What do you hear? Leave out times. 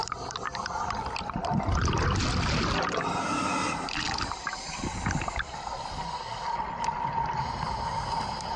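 Scuba regulator breathing underwater.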